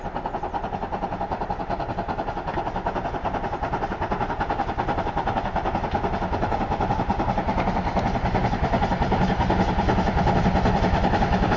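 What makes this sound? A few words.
steam train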